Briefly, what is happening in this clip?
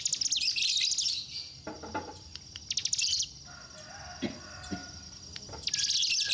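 A caged ciblek gunung, a small prinia, singing in repeated high-pitched trills of very rapid notes.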